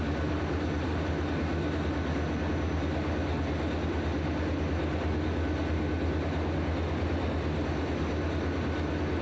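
Steady drone of a ship's engine-room machinery: an even low hum with a faint high whine over it.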